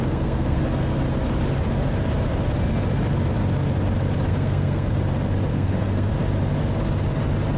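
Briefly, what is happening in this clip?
Inside a Volvo B7TL double-decker bus on the move: the engine's radiator cooling fan whines steadily, like a hoover, over the engine and road noise.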